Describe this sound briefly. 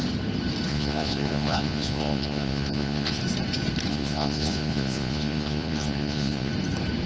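Airliner cabin noise while taxiing: the engines and cabin air run with a steady low hum and rumble.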